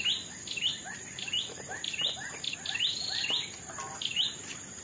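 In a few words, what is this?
bird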